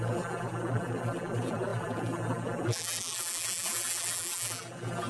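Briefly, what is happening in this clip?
Scattered metal clinks and knocks as hand tools, a clamp and a tape measure are handled against a steel tube frame, over a steady shop machinery hum.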